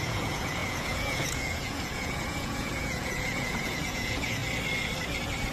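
Electric ride-on toy motorcycle driving over brick paving: a steady, slightly wavering high whine from its small motor over a low rumble of the plastic wheels.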